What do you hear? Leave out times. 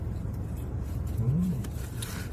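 Steady low hum in a car's cabin, with scattered small clicks and crunches of eating with plastic utensils and cups.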